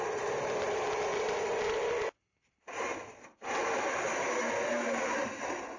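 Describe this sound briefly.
Corded reciprocating saw (Sawzall) cutting through a sheet-metal truck bumper.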